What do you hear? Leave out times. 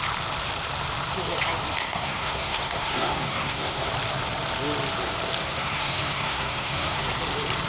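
Fountain water jets spraying and splashing into a stone basin, a steady even rush.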